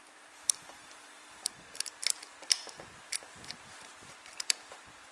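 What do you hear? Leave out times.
Small metal parts of a CO2 air revolver's trigger and hammer mechanism clicking and tapping as fingers fit them into the open frame: scattered sharp, irregular clicks.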